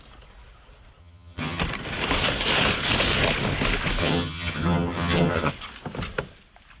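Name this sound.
kayak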